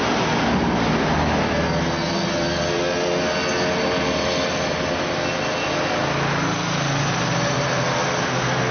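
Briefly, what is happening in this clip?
Tour buses' engines running and revving as they pass, the engine note rising and falling, over the noise of road traffic and motorcycles.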